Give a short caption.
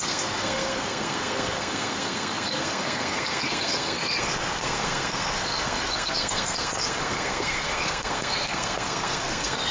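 Forest birds singing and chirping, with many short high calls.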